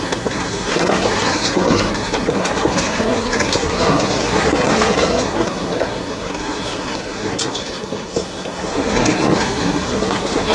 Hermankova ulica, Maribor, Slovenia - fence with vines and wind 1
this stretch of chain link fence was in direct contact with clinging vines that blew in the wind
16 June 2012